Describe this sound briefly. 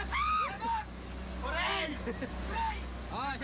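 Engine of a motorized outrigger boat running steadily under way, a constant low drone.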